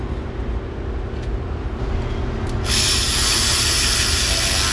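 A loud, steady hiss starts suddenly about two and a half seconds in and cuts off abruptly about two and a half seconds later, over a steady low hum.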